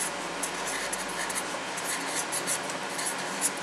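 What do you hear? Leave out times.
Handwriting: a pen moving over a writing surface in quick, irregular scratchy strokes, over a faint steady hiss.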